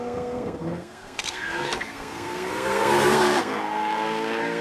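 BMW M3's V8 engine accelerating hard: the exhaust note climbs in pitch and grows loud, drops sharply at a gear change about three and a half seconds in, then climbs again.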